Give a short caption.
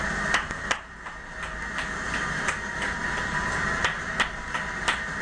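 Hand claps, sharp and irregularly spaced, over a steady noisy din of crowd noise from the television.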